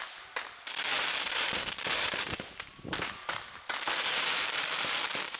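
Consumer aerial fireworks going off: a few sharp bangs, then two long stretches of dense crackling as crackling stars burst overhead.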